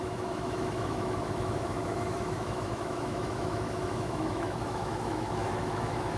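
Engine of a Plasser 12-tonne rail crane running steadily at low revs, a constant rumble with a steady whine over it.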